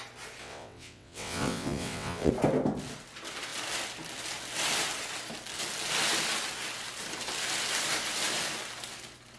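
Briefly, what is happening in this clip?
Printer packaging being unwrapped.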